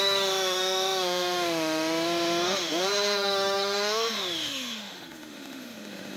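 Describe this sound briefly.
Husqvarna 560 XP two-stroke chainsaw revving up and down.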